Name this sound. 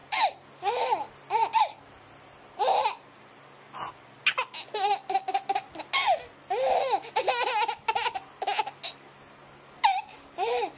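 baby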